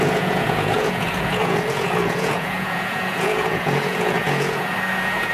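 Bosch electric hand mixer running steadily, its twin beaters whipping thick wet-meringue cream in a stainless steel saucepan as the cream is beaten down to cool. A steady motor hum, with a thin high whine that grows clearer near the end.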